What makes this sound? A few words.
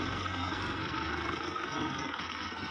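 tractor engine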